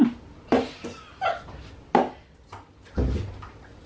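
A handful of sharp knocks and soft thuds, the loudest about two seconds in: a jar of blended seasoning paste knocked against a metal cooking pot and hands working the paste onto raw chicken inside it.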